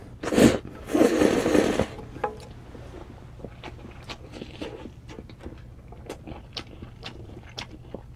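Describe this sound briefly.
Close-miked eating of spicy instant ramen: a few breathy puffs.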